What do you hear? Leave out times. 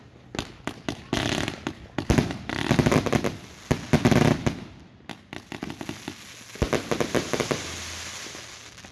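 The Batman 110-shot firework cake firing in rapid succession.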